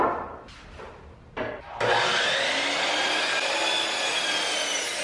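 DeWalt sliding compound miter saw starting up about two seconds in and cutting through a wooden trim board, its motor running steady with a high whine.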